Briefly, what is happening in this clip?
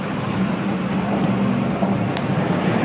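A vehicle driving, its engine and tyre noise heard from inside the cabin as a steady low drone.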